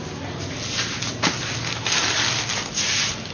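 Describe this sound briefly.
Hands pressing and scooping potting soil into a black plastic polybag.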